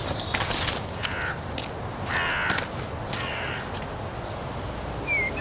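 Birds calling in churchyard trees: a few short, harsh calls in the first three seconds, then three quick rising chirps near the end.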